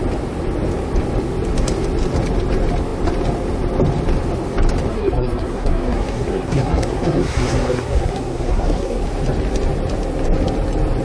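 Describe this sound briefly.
Car running slowly over a rough concrete-slab road, heard from inside the cabin: a steady engine and tyre rumble with occasional short knocks as the wheels cross joints and bumps.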